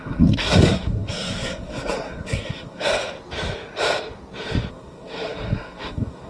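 A person breathing hard in a string of sharp breaths and gasps, about one a second, while straining to haul in a snagged magnet-fishing rope.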